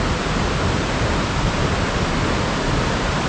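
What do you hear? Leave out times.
Steady rushing of river water, an even broad noise.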